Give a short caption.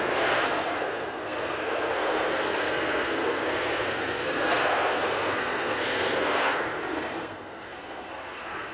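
Several F-4EJ Kai Phantom IIs' J79 turbojet engines roaring on the runway.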